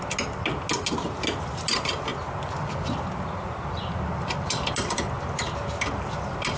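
A wrench working the 10 mm mounting bolts of a rear drum brake wheel cylinder, snugging them up: sharp metallic clicks and clinks in two bursts, the first about a second in and the second near the five-second mark.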